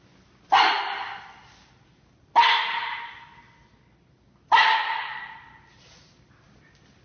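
A young Norfolk Terrier barking, three sharp barks about two seconds apart, each trailing off in an echo off the hard floor and walls.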